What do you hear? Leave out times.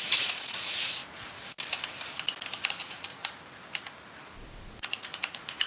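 Computer keyboard being typed on: faint scattered key clicks.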